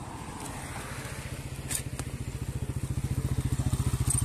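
Motorcycle engine running with a fast, even pulse. It grows louder from about halfway through.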